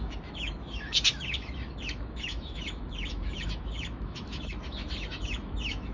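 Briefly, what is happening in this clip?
Budgerigars chattering.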